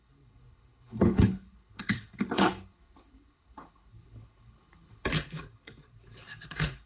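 A handful of short scratchy rubbing and knocking sounds with quiet between them: long hair being gathered, twisted and handled with a hair claw clip.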